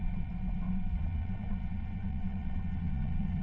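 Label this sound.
vehicle engine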